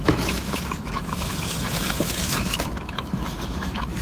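A person chewing a mouthful of pan pizza, with many small mouth clicks and smacks.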